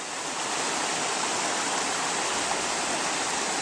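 Shallow creek water rushing steadily over rocks, growing a little louder in the first second and then holding even.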